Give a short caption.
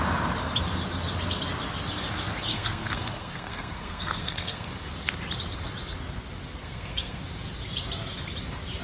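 Small birds chirping, short scattered chirps repeating throughout, over a steady low outdoor background noise.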